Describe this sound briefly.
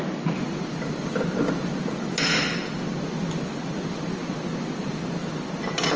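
Sharp metallic clanks with short ringing tails from bolts and hand tools on the cylinder head of a Detroit Diesel 3-53 two-stroke engine.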